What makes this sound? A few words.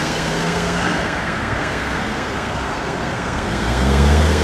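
emergency siren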